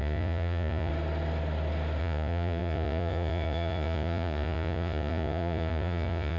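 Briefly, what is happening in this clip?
Kioti tractor's diesel engine running steadily at working speed.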